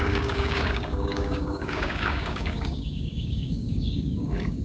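Radio-controlled bait boat's electric propeller motors driving it away through the water: splashing water churn with a faint motor hum for about three seconds, then fading as the boat moves off, over a low steady rumble.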